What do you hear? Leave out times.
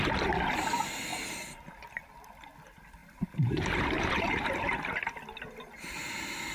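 Scuba diver's exhaled breath bubbling out of the regulator underwater.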